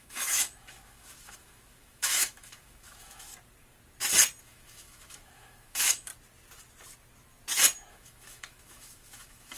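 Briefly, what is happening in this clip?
Freshly sharpened santoku knife slicing pieces off a strip of notebook paper.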